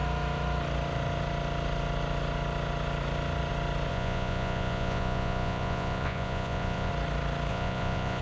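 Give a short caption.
Small gasoline engine of a Performance Built log splitter running steadily while wood is split, its note shifting briefly a few times.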